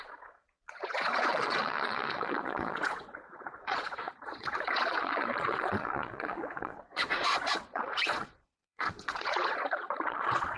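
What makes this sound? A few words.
canoe paddle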